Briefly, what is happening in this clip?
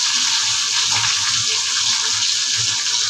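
Peeled garlic cloves frying in hot oil in an aluminium kadai: a steady sizzle, with occasional light scrapes and taps of a metal slotted spoon stirring them.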